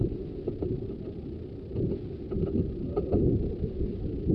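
Ravenglass and Eskdale Railway carriage on the move: a steady low rumble with irregular knocks and clacks from the wheels and track, the loudest knock near the end.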